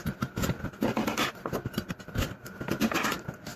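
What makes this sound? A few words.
knife chopping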